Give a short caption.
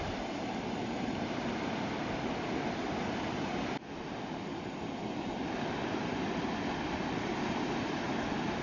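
Steady noise of ocean surf breaking and washing.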